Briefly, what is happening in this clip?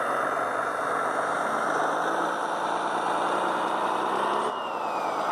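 Radio-controlled model construction truck running with a steady engine-like drone.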